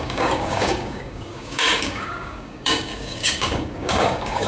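Metal spatula stirring mutton, masala and yogurt in a metal pressure cooker, scraping and knocking against the pot. A few sharp clanks stand out, the loudest about two and three seconds in.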